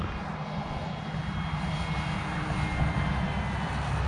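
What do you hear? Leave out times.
Electric motor and propeller of a Flex Innovations RV8 G2 60E radio-controlled plane whirring steadily in flight, growing gradually louder as it comes closer. A low rumble sits underneath.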